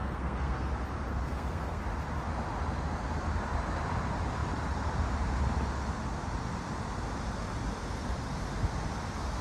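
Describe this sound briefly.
Steady outdoor ambience of distant road traffic.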